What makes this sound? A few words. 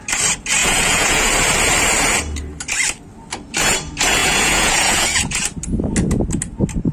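impact wrench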